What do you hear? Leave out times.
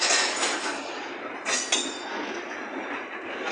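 Freight train of hopper cars and boxcars rolling past close by: steel wheels clattering steadily over the rails, with several brief, sharper bursts of wheel screech.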